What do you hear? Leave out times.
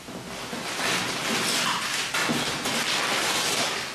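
Plastic bubble wrap and packing inside a cardboard box rustling and crinkling as hands move them, in a few short bursts.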